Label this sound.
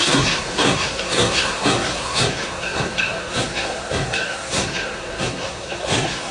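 steam locomotive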